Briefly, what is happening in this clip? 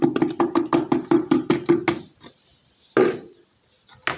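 Liquid poultry-manure steep being strained through a sieve into a plastic basin.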